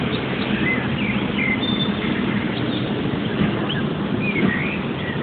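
Small birds calling in the tree canopy: short, scattered chirps and quick squeaky pitch glides, several in a row, over steady background noise.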